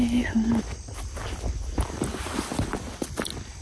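A woman's short hummed voice in the first second, then footsteps on a dirt and grass path: soft, uneven steps about two a second.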